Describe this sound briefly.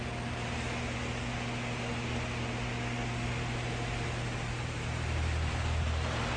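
Electric floor fans running.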